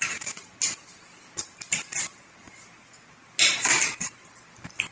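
A metal knife scraping against the inside of a metal baking pan as baked biscuits are pried loose, with light taps as biscuits are set down on a marble board. Short scrapes come every second or so, with the longest, loudest run of scraping about three and a half seconds in.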